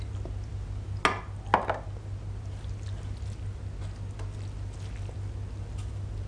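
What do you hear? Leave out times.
Fingers squeezing and mixing boiled rice with salt on a steel plate: soft squishes and small ticks of fingers and grains against the metal.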